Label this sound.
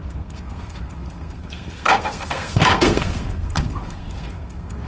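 letterbox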